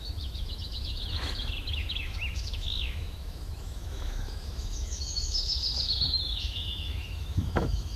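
Small songbirds singing in quick chattering and trilled phrases, over a steady low rumble of wind on the microphone. Two or three short knocks come near the end.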